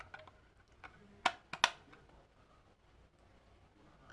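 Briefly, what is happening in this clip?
AA batteries being handled and pressed into the plastic battery compartment of an RC car's transmitter: a scatter of sharp clicks and knocks.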